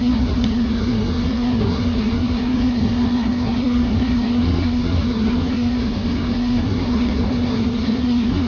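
Kitchen range-hood exhaust fan running: a steady hum with one constant low tone over a rush of air.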